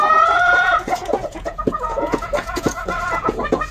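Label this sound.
chicken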